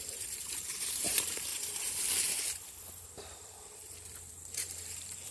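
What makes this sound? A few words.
plant rustling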